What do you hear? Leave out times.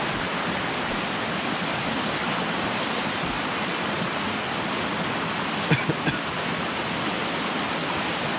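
Small mountain stream rushing over rocks close by, a steady rush of water.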